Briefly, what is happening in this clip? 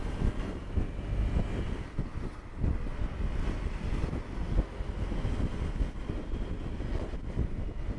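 Steady wind rush on a helmet-mounted microphone, over the engine and road noise of a Honda PCX scooter riding at town speed.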